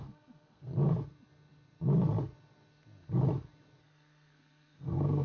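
Male lion roaring at close range: the end of a full roar, then four short, deep grunts about a second or more apart, the grunting tail of a roaring bout.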